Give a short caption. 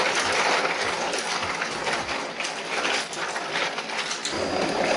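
Plastic toy dump trucks rolling in a line over gritty ground, their hard plastic wheels and bodies rattling steadily.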